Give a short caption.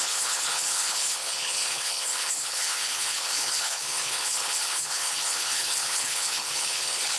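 Electric angle grinder running at full speed with an abrasive disc pressed against the steel of rusty pliers, a loud steady whine with the rasp of the grinding.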